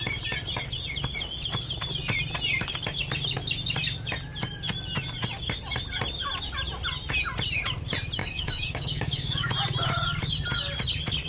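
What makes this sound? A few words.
chopping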